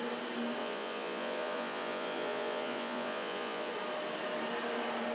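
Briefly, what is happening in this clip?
Hoover The One Pet bagless upright vacuum cleaner running on carpet, its suction motor giving a steady high whine over the rush of air and the beater brush roll as it is pushed back and forth.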